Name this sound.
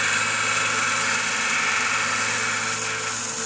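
grinder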